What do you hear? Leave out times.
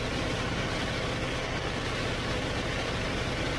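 Robin DR400 light aircraft's piston engine and propeller droning steadily in flight, heard from inside the cockpit, with heavy wind and airflow noise over it.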